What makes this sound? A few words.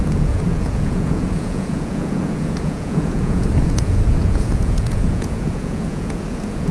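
wind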